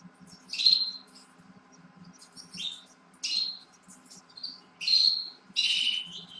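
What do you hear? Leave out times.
Canary chirps.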